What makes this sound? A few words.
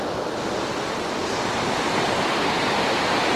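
surf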